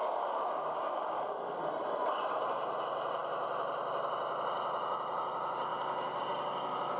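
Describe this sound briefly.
Diesel engine sound from the Lenz O gauge V100 model locomotive's factory-fitted DCC sound decoder, running steadily as the loco moves along the track.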